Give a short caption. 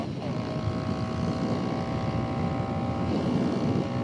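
Kawasaki Z125's single-cylinder engine pulling under load, its pitch climbing steadily.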